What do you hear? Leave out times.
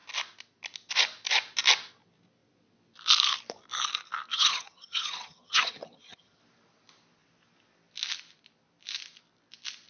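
Crispy fried potato fries, made from mashed potato and corn starch, crunching and crackling as they are handled and broken apart by hand.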